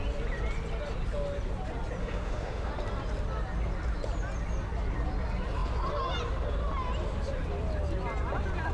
15:25 Brno, Lužánky
(remote microphone: AOM5024/ IQAudio/ RasPi2)